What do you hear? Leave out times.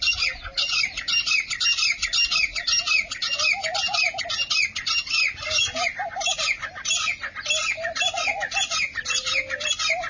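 Birds calling.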